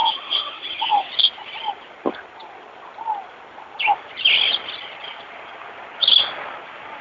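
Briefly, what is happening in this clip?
Birds calling.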